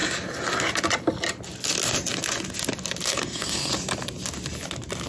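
Clear plastic packaging sleeve crinkling and crackling under the fingers as a tail comb inside it is handled, with many small sharp crackles.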